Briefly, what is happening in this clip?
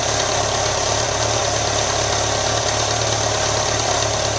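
2001 BMW K1200 RS's four-cylinder engine idling steadily.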